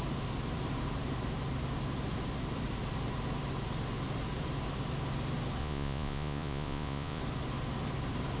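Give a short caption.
Helicopter in flight heard from inside the cabin: steady engine and rotor noise with a low hum, unchanging throughout.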